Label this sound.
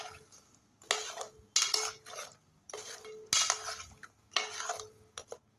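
spoon stirring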